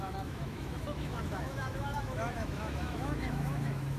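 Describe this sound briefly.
Indistinct chatter of several voices over a steady low hum.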